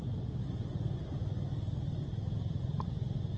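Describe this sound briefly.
Steady low rumble of outdoor background noise, with a few faint short ticks.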